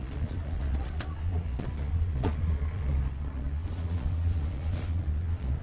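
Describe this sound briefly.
Steady low rumble of street traffic.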